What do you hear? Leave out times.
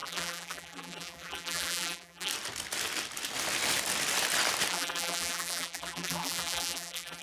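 Clear plastic bag crinkling and rustling as it is handled and emptied, with chunky plastic Kid K'nex pieces clattering onto a wooden table.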